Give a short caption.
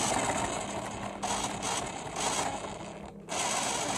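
Radio-controlled Mustang model car's motor and gears whirring as it drives over the floor, with pitch glides as it speeds up and slows. The sound drops away briefly several times as it stops and sets off again.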